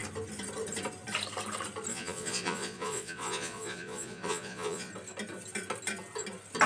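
Wire whisk stirring a thin cornflour-and-water slurry in a glass bowl: quick, irregular scraping and clicking of the metal wires against the glass as the lumps are mixed out.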